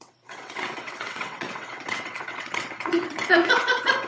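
Small electric motor of a homemade cardboard-box robot buzzing and rattling, starting about half a second in. A woman laughs over it near the end.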